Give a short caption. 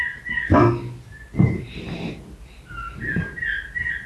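A series of short, high whistled chirps at shifting pitches, in two bursts, one early and one late.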